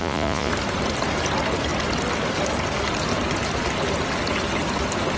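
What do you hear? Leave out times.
Decorative artificial-rock fountain: water pours steadily from its spout and splashes into the basin below, with a faint low hum underneath.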